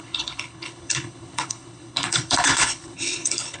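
Computer keyboard keystrokes while typing: a few scattered key clicks, then a quicker run of keys about two and a half seconds in.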